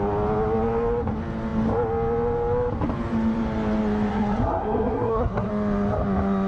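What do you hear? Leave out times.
Kawasaki ZX-10R's inline-four engine running under way at cruising revs.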